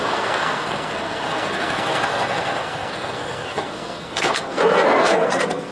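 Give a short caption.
Volkswagen T3 van driving up and coming to a stop, its engine and tyres a steady noise.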